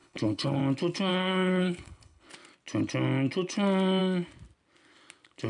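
A man singing a wordless tune to himself in two phrases, each ending on a long held note.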